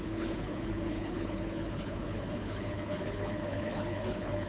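Steady vehicle hum inside a car's cabin, the engine and air conditioning running, with a faint steady tone over it.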